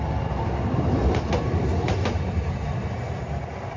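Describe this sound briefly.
Toden Arakawa Line tram running over the rails at a level crossing.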